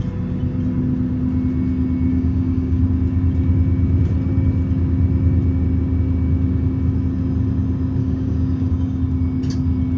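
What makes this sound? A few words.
bus engine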